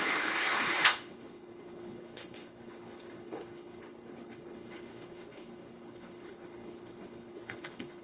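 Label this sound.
electric screwdriver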